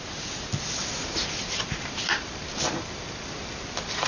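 Brain Games challenge cards handled on a wooden table: a faint swish of a card sliding about half a second in, then several light clicks and taps as cards are flipped and laid down, the sharpest a little past one and a half seconds in.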